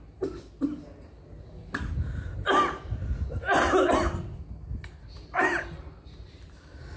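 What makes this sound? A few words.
cough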